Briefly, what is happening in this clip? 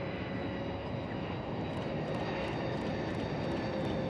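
Antonov An-124's four turbofan engines on landing approach, passing overhead: a steady jet rumble with whining tones that fall in pitch.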